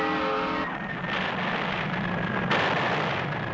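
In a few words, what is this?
tornado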